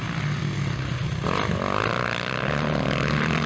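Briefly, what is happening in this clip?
Motocross bikes racing on a dirt track, their engines revving up and easing off again and again as the riders go by, swelling and fading in loudness.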